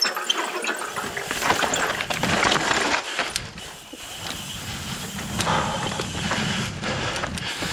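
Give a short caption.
Mountain bike ride noise on rock slabs: tyres rolling and scrubbing on rock, the bike rattling and clicking over bumps, with wind rumbling on the microphone.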